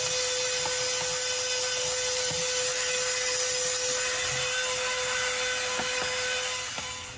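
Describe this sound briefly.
Small handheld vacuum cleaner running with a steady whine and hiss, with a few light knocks as it is worked over the floor.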